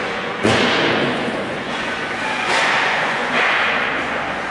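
Ice hockey play: three sharp cracks of sticks and puck, about half a second in and twice more around the three-second mark, each trailing off in the ice rink's echo.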